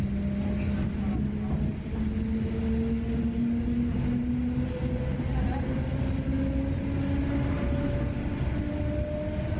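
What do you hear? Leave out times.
EN71 electric multiple unit accelerating away from a station, heard from inside the passenger car. The running gear gives a steady low rumble, while the traction motors whine, rising steadily in pitch as the train gains speed.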